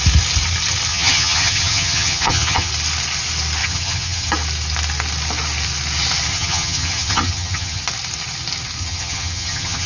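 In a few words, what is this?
frying pork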